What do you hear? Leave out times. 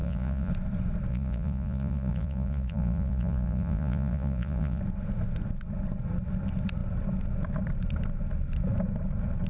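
Quad bike (ATV) engine running steadily under way, heard up close from the bike itself, a loud, low, even drone.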